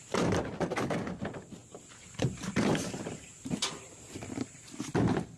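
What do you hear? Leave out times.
Several separate thuds and knocks.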